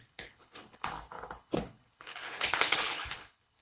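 Metal hardware being handled: a hex key clicking in a screw head and small knocks of parts, then, from about two seconds in, a longer metallic scraping clatter with a faint ring as the aluminium-extrusion assembly and tools are picked up off the mat.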